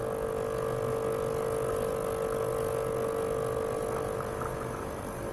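Ultrasonic cleaning tank running, with a glass bottle of water and ultrasonic probes in its bath: a steady hum with one clear mid-pitched tone that weakens near the end.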